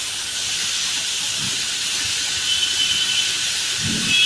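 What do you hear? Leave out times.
Automatic jet car wash spraying high-pressure water in a steady hiss.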